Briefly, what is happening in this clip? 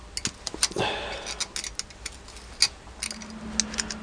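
Irregular small metallic clicks and taps from a Bosch starter motor's body and brush end plate being handled and fitted together by hand.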